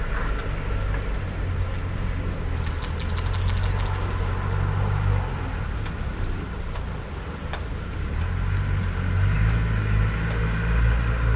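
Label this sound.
thunder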